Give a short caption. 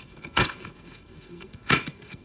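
A deck of oracle cards being shuffled.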